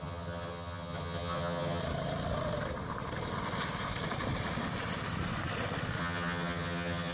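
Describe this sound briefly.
Homemade go-kart's Honda 160 cc single-cylinder four-stroke engine running. Its pitch rises and falls over and over as the kart is driven and slid around the field.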